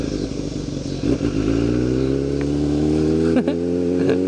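Sport motorcycle engine running under way, its note rising gently and steadily from about two seconds in as the bike picks up speed.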